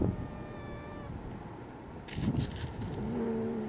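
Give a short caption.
Cats meowing.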